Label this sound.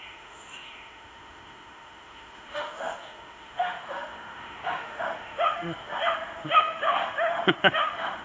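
dog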